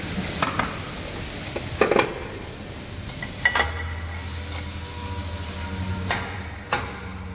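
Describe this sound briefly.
Scattered metal clanks and clicks of steel clamps and pulling gear being fitted on a collision-repair frame bench, over a steady workshop hiss.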